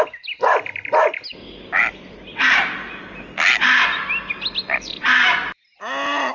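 A dog barks four times in quick succession. Then a great egret gives harsh croaks, with a few small bird chirps among them. Near the end a wild ass begins braying, a run of rising-and-falling calls.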